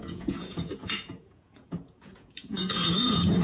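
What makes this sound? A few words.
spoon and mortar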